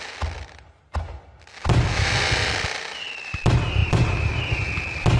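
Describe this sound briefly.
Fireworks going off.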